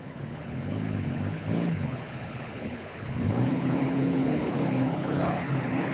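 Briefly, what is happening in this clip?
Off-road 4x4's engine revving as it drives through a muddy stream crossing.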